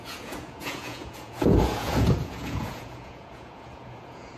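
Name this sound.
wall panel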